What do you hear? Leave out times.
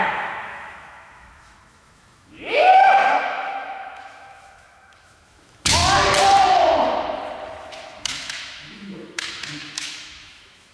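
Kendo fighters' kiai: three long, drawn-out shouts that fall in pitch, the first and last opening with a sharp smack as a strike lands.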